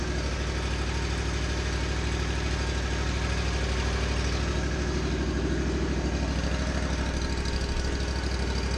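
Ride-on aerator's gasoline engine idling steadily while its Hydro-Gear ZT-3100 hydrostatic transaxles are driven slowly forward, wheels off the ground, to bleed air out of the freshly refilled hydro system.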